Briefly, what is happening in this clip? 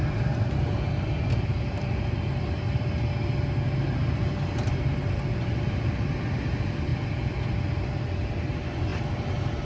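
Busy street traffic, mostly motorbikes with some cars: a steady low rumble.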